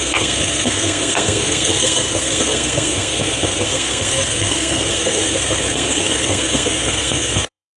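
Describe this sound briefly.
Samosas deep-frying in hot oil in a non-stick pan: a steady sizzle, with a few light clinks of a steel spoon against the pan as they are turned.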